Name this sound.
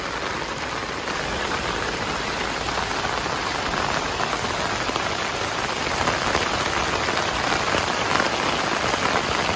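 rain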